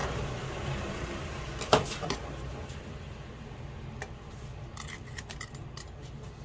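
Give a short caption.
Gritty potting soil being scooped with a plastic scoop and pushed and trickled into the gaps of a broken ceramic jar. The sound is soft scraping and pouring with scattered light clicks and taps.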